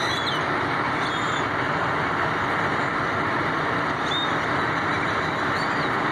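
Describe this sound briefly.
A flock of birds chirping, many short high calls over one another, over the steady rumble of idling semi trucks.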